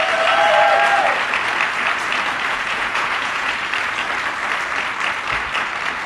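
Audience applauding, a dense patter of clapping with a voice or two calling out near the start, tapering slightly toward the end.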